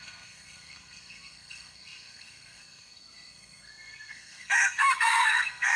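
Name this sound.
rooster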